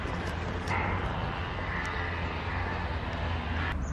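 Steady low rumble of wind buffeting a handheld camera's microphone, over a faint haze of outdoor background noise.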